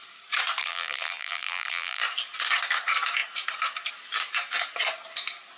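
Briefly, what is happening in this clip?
Clam shells clattering against each other and an enamelled cast-iron pan as they are stirred with a wooden spatula.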